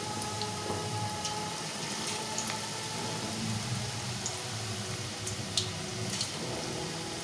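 Palak pakoras (spinach and gram-flour batter fritters) deep-frying in hot oil: a steady sizzle, with a few sharper pops in the second half.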